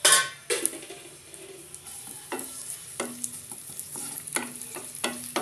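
Sliced onions sizzling in hot oil in a non-stick wok, early in being fried crisp for beresta, while a wooden spatula stirs them. The spatula knocks and scrapes against the pan several times, with the loudest clatter just after the start.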